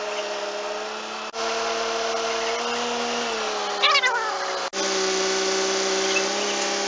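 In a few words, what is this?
crane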